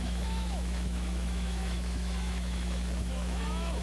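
A steady low hum runs throughout, a few even pitched tones like electrical hum on the audio feed. Faint distant voices from the crowd and the field sound over it.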